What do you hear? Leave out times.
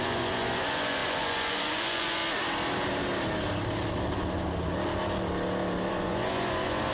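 Dirt late model race car's V8 engine at racing speed, heard from inside the car over loud tyre and wind noise.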